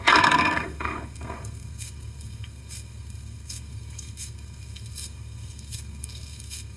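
A sharp knock with a short ring, then two softer ones, from the cucumber and the ceramic water dish. After that come faint wet squishing and small clicks as the cucumber is worked into a bulgur dough shell to hollow it out.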